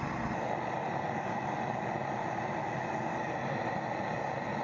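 An engine running steadily at a constant pitch, with no separate knocks or strikes standing out.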